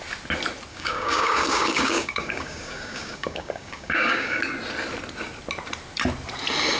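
Chopsticks clicking and scraping against a porcelain rice bowl while rice soaked in miso soup is shovelled in and slurped, in a few short noisy bursts. A sharp knock about six seconds in as the bowl is set down on the table.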